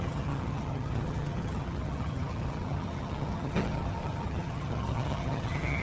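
Steady low rumble of street traffic, with a few faint clicks and a brief high tone near the end.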